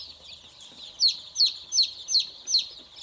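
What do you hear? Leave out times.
A brood of young chicks peeping.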